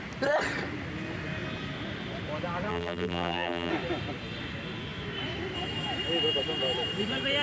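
Players' voices calling across an outdoor football pitch, with a short, loud burst about half a second in, and more calls near the middle and at the end.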